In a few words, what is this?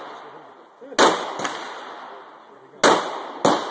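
rifle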